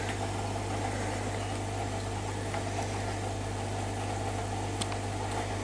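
A steady low mechanical hum with a hiss over it, and one faint click about five seconds in.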